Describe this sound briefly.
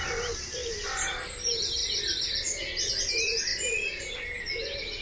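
Dawn chorus of wild birds singing and chirping.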